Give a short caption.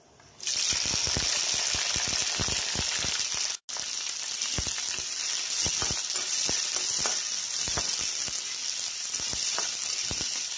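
Sliced onions and green chillies frying in hot oil in a wide pan.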